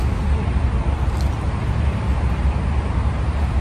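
Steady low rumble of highway traffic noise, even and unbroken.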